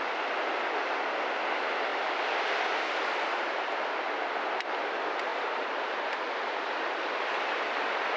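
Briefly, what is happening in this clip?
Black Sea surf breaking on a sandy beach: a steady rush of waves.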